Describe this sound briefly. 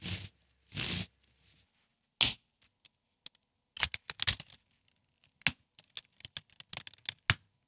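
Plastic Lego Technic parts clicking and clattering as they are handled and snapped together: a long series of separate sharp clicks and short rattles with quiet gaps between them.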